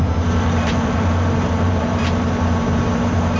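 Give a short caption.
SunRail diesel-electric locomotive idling at a station, a steady low engine drone.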